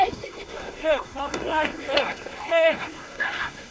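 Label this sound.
children shouting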